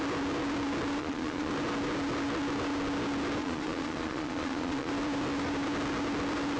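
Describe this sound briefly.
Personal watercraft engine running at a steady cruising speed, one unchanging hum, under a loud rush of water and spray along the hull.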